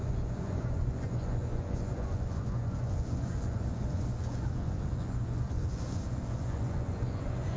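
Cabin noise inside a CRH380BL high-speed electric train running at speed: a loud, steady low rumble that does not change.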